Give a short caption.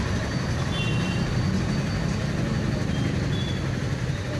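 Small fish frying in a kadai of hot oil, sizzling steadily over a steady low rumble of street traffic.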